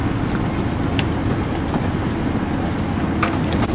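Steady vehicle engine running, with a few sharp light clicks about a second in and twice near the end.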